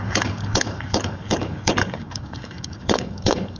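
Sharp metal knocks on the steel laminations of a microwave transformer core as it is worked apart: five in a quick, even run, a pause, then three more near the end.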